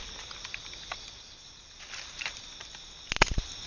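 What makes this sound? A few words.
chopping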